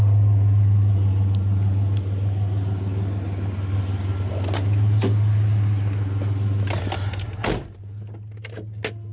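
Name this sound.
car engine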